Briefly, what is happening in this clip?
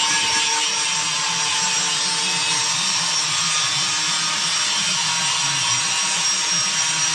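Handheld angle grinder grinding steel, sharpening angle-iron target spikes held in a bench vise.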